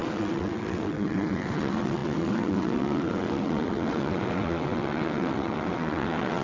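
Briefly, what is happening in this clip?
Hobby stock race cars running together at racing speed, their overlapping engine notes making a loud, steady drone that shifts a little in pitch as the pack circulates.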